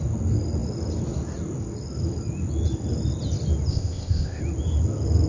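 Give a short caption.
Riverside ambience: insects keep up steady high-pitched trilling.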